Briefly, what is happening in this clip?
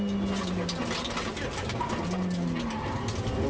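Toyota Corolla AE86 Levin rally car at full stage pace, heard from inside the cabin: the engine's revs climb and fall repeatedly over steady tyre and road noise.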